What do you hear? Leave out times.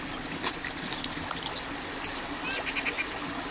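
Roast meat torn apart by hand close to the microphone, giving sharp scattered clicks and snaps of skin and bone. Behind it is a steady riverside background with short animal calls now and then.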